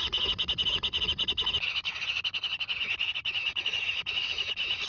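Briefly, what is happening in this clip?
White-throated kingfisher nestlings begging for food, a continuous high, rasping chorus of rapid notes.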